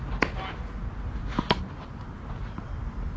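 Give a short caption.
Tennis ball being struck by racquets and bouncing on a clay court during a rally.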